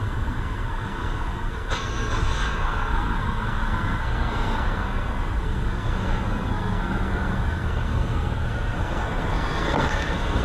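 Steady low rumble of outdoor background noise, with one sharp click about ten seconds in.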